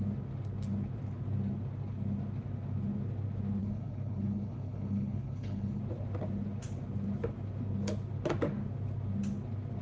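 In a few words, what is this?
machine hum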